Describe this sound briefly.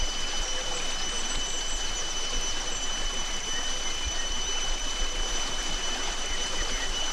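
Two steady high sine tones held unchanged over the constant rush of a flowing forest stream, with faint bird chirps now and then. This is a 'healing frequency' tone layered on a nature recording.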